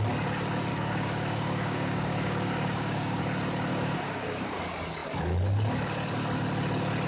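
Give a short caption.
Freshly rebuilt large turbo diesel engine running on test with a steady drone.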